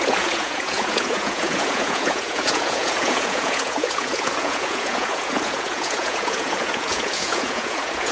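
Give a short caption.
Water rushing and gurgling through a breach in a beaver dam as the pond drains, a steady loud flow. A few brief sharp splashes stand out as a potato rake is worked into the dam's sticks and mud.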